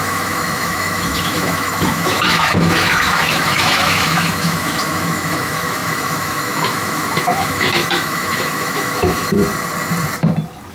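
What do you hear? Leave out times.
Kitchen faucet running into a stainless steel sink, the water splashing into a plastic film developing tank to wash the negatives after the fixer.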